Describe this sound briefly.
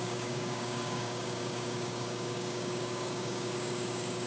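Belt grinder running with a steel adze held against a 60-grit belt on an 8-inch contact wheel, hollow-grinding the primary bevel.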